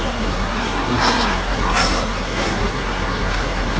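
A metal spoon clinks once against a ceramic dinner plate about two seconds in, with a short scrape just before it, over the steady whir of a kitchen fan.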